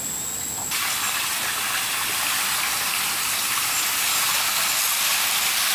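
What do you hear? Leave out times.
Outdoor bird calls.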